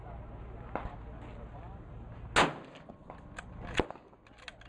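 A scoped bolt-action rifle chambered in .308 Winchester fires a single shot about halfway through: one sharp, loud crack with a ringing tail. About a second and a half later the bolt is worked, ejecting the spent case, with a sharp clack and a few fainter cracks around it.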